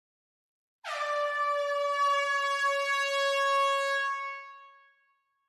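An air horn sounding one long, steady blast in a small enclosed hall. It starts about half a second in and fades out near the end.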